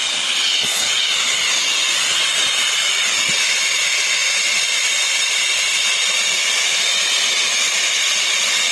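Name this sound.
torch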